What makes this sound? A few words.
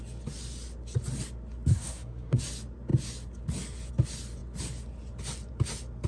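paintbrush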